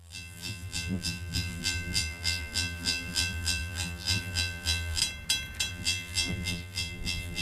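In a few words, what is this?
crossing bell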